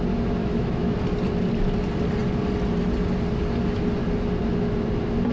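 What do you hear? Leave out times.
Steady hum of kitchen machinery with a faint, even whine running through it.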